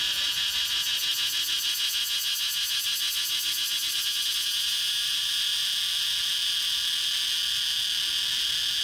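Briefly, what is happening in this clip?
Cicada singing.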